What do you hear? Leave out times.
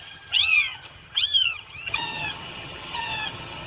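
Young kittens meowing: short, high-pitched mews.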